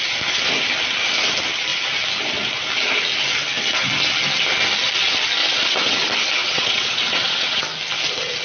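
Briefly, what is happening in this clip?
Rohu fish steaks sizzling steadily as they shallow-fry in hot mustard oil in a metal wok, with a fine crackle of spitting oil. A metal spatula turning the pieces clicks against the wok a few times.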